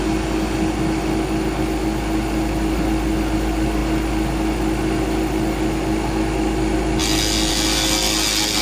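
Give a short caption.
Milling machine spindle running steadily with a constant hum.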